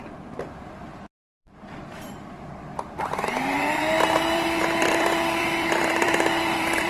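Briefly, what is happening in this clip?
Electric hand mixer beating egg-and-sugar cake batter in a glass bowl.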